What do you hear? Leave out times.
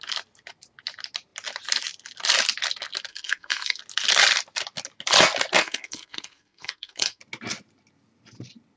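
Sealed baseball-card box (2013 Topps Tier One) being torn open.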